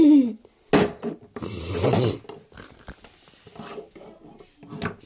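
A child's voice imitating a horse's whinny with a falling pitch. About a second in comes a sharp knock, then a loud breathy vocal noise, then soft clicks of plastic toy horses and a stable being handled.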